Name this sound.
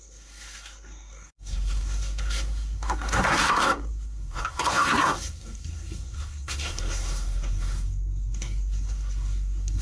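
pot scraping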